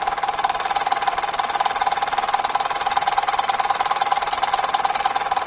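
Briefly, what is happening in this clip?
Small toy live-steam engines with oscillating cylinders running steadily.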